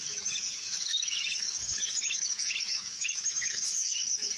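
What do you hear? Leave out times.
Dozens of budgerigars chattering and chirping at once: a dense, steady high twittering with no break.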